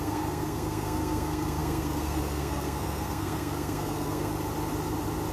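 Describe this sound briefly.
85 hp New Holland tractor's diesel engine running steadily under load, driving a wheat thresher through its PTO, together with the thresher's drum whirring and straw being threshed as sheaves are fed in.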